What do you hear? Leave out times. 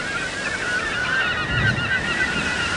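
A large flock of birds calling over one another in many short, overlapping squawks, over a steady rushing wash like surf.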